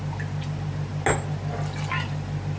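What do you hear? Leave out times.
A metal ladle clinking against a stainless-steel pot and glass jars, about nine short sharp clinks spread through, with liquid pouring as vinegar brine is ladled over sliced young ginger in the jars. A steady low hum runs underneath.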